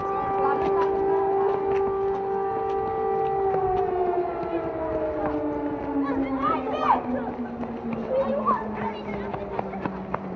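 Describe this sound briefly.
Civil defence siren sounding a steady tone.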